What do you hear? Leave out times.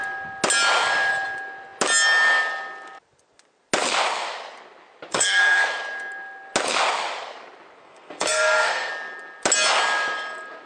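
Taurus 85 Ultra Lite .38 Special revolver firing at steel targets.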